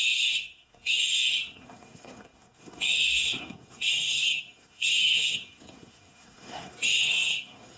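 Simplex TrueAlert 4906-9126 fire alarm horn sounding harsh, buzzy blasts in the temporal-three pattern: three half-second blasts about a second apart, then a pause, repeating three times. This is the standard evacuation signal.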